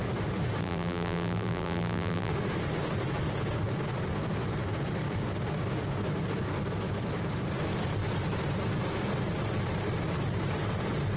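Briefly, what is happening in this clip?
Rolls-Royce Derwent 8 centrifugal-flow turbojet running at power: a loud, steady jet roar with a high whine that climbs slowly in pitch.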